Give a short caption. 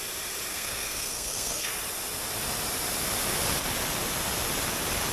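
ArcDroid portable CNC plasma cutter cutting scrap sheet steel: a loud, steady hiss.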